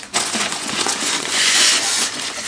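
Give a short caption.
Cardboard packaging scraping and plastic wrap crinkling in irregular rustles as a shrink-wrapped massager is slid out of its box and card inserts.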